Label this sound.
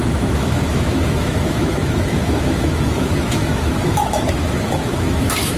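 kitchen utensils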